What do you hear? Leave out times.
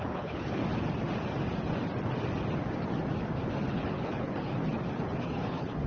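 Steady rushing road and wind noise from a vehicle driving along a paved road, with no distinct events.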